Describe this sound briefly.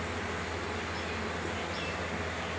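Biogas-fed gas stove burner running with a steady rushing flame noise, the gas coming through at high pressure.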